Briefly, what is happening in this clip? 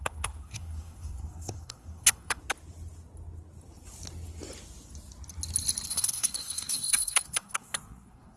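A small bell on a Pekingese's collar clinking as the dog walks: scattered sharp single clinks.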